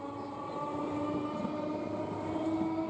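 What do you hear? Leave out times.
Electric multiple unit (EMU) local train passing close by: the whine of its electric traction motors rises slowly in pitch over a rumble of wheels on rails, growing louder.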